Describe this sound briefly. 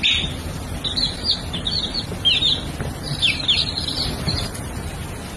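Baby chicks peeping.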